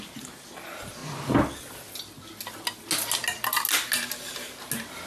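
Ice cubes clicking and rattling against a plastic cup as they are fished out by hand, a quick run of sharp clicks in the second half. A dull knock about a second in is the loudest sound.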